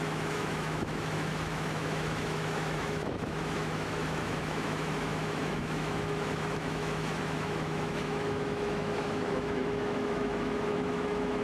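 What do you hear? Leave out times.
Tour boat's engine running with a steady hum, heard from the stern over the churning wake, with wind on the microphone.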